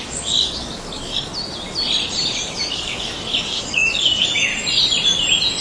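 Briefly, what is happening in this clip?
Many small birds chirping and singing at once, a dense birdsong chorus of quick high notes that rises and falls throughout.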